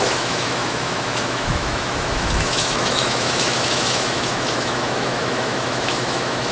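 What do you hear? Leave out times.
Water poured from a ladle over raw suckling pig carcasses, splashing on the skin and dripping onto a wet concrete floor, with a steady hiss underneath.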